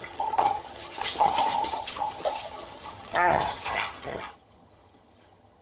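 Pet dogs whining and barking in short pitched cries, eager for a ball held up in front of them; the strongest cry comes about three seconds in, and the sounds stop about four seconds in.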